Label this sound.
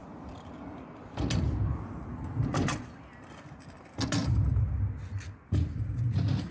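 scooter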